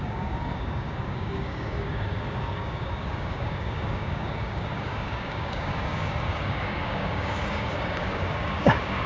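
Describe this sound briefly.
Steady low rumble of city traffic.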